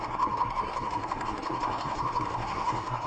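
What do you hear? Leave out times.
Small engine of a motorized outrigger fishing boat running steadily, with a fast, even pulse.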